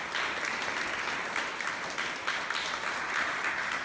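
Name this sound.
applause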